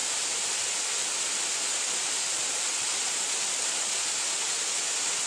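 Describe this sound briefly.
Waterfall pouring steadily: an even, unbroken rush of falling water, mostly a bright hiss.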